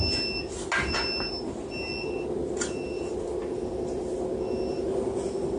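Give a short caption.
Hard RC trailer-kit frame parts being handled and fitted together.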